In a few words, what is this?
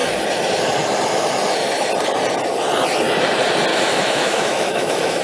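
gas torch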